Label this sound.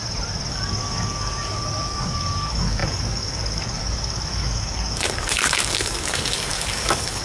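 rooster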